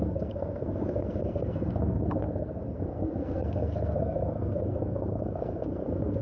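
A sportfishing boat's engine running with a steady low rumble.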